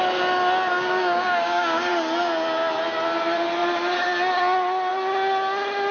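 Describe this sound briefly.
Mini late model race cars running hard in a pack, their engines making a steady high-revving drone whose pitch wavers slightly and drifts slowly up as the cars circle.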